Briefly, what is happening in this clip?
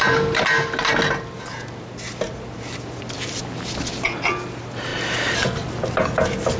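Steel pry bar clinking and scraping against the steering knuckle as the front strut is pried apart from it and worked loose, metal knocking and rubbing on metal.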